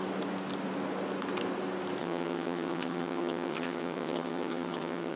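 Steady low mechanical hum, like a distant engine or machinery, with a few faint ticks scattered through it.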